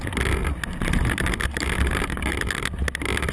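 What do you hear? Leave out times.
A mountain bike's knobby tyres rolling fast over a leaf-covered dirt trail, heard as a continuous low rumble of ride and wind noise on the bike-mounted camera, broken by frequent knocks and rattles as the bike hits bumps.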